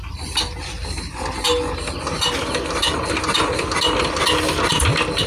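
Single-cylinder diesel pump engine being hand-cranked to start. It gives a sharp mechanical click with each turn, speeding up from about one a second to about two a second as the crank is spun faster.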